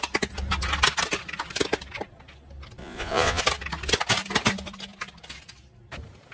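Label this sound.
plastic toy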